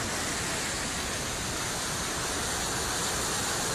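Muddy flash-flood torrent rushing in spate: a loud, steady roar of water with no let-up.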